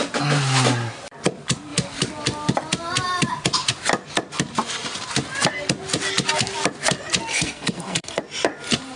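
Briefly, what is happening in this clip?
Kitchen knife slicing fresh ginger on a round wooden chopping board.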